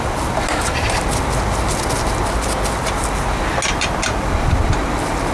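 Small metal clicks of a hex key seating in and turning a V-brake mounting bolt: one sharp click about half a second in, then three quick clicks around three and a half seconds in, with faint handling rustle between.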